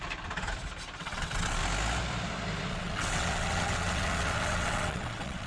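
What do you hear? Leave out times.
Mahindra 575 tractor's diesel engine working hard under load, pulling a trailer full of sand up a soft sandy slope.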